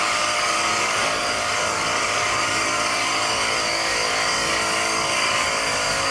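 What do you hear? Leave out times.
A steady vehicle drone.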